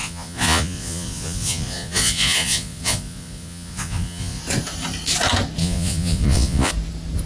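Marantz SA-11S1 Super Audio CD player's disc tray opening and closing at the push of its front-panel button: a string of short mechanical clicks and whirs from the loading mechanism, ending in a few sharp clicks about six seconds in as the tray shuts and the player starts reading the disc's table of contents.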